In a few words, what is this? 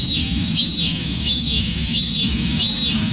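insects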